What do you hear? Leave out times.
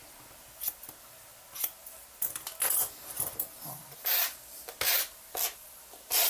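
Short, crisp strokes of grooming shears and a brush through a Maltese's long, silky coat while it is trimmed and brushed out.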